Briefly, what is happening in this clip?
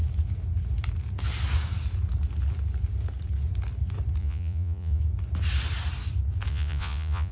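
A block of magnesium gym chalk coated in holi powder and glitter being crushed and crumbled by hand: crunching and powdery crumbling in separate bursts. A steady low rumble runs under it.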